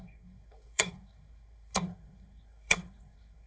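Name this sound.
solenoid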